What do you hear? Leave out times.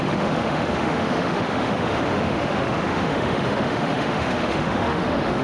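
Floodwater rushing and churning across the land: a loud, steady, dense rush with no let-up.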